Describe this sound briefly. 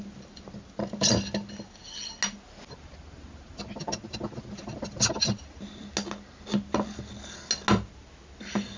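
Irregular metallic clinks and wooden knocks as a steel rod, its stop collars and a miter gear are handled and fitted into plywood supports on a wooden workbench, over a faint steady hum.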